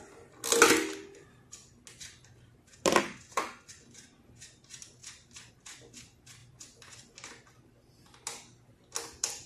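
Metal hand tools clicking and clinking against the fuel tank mounting of a Honda ATC200 Big Red as the tank is being unbolted. A run of short, sharp clicks at uneven spacing, with a few louder knocks.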